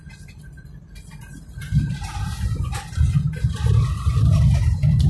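Low, uneven rumble inside a moving car, quiet at first, then building from about two seconds in and growing loud toward the end, with a few faint knocks.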